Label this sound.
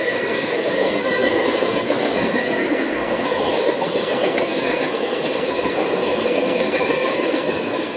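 freight train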